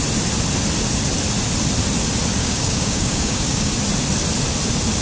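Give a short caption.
Rushing water of a mountain stream cascading over rocks.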